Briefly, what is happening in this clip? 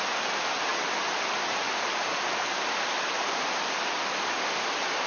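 Small rocky stream rushing steadily over a shallow riffle.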